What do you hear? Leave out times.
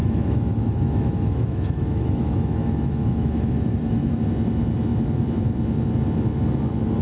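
Cabin noise of a Boeing 737-800 climbing out after take-off, heard from a window seat beside the engine: the CFM56-7B turbofans running steadily, a deep rush of engine and airflow noise with a constant hum and a few held tones on top.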